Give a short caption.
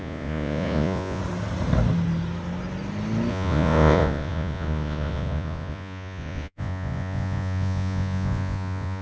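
Car engines accelerating through city traffic, the engine note rising in pitch in several sweeps.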